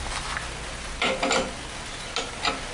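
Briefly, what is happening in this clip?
Irregular small metal clicks and taps as hands adjust and load a steel rod-and-spring-balance rig, over a faint steady hum.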